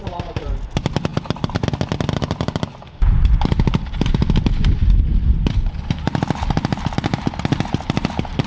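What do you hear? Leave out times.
Bursts of automatic gunfire and single shots cracking out one after another over the low running of armoured vehicle engines.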